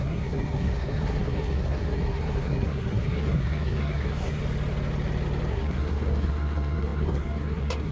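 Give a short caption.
Volvo FL7 truck's six-cylinder diesel engine idling steadily.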